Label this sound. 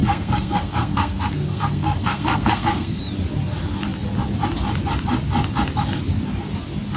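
pencil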